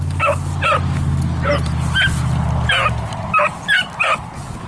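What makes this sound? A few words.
dog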